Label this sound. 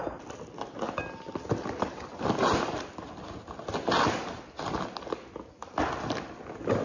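popcorn bag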